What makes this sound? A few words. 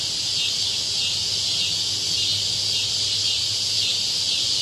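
insects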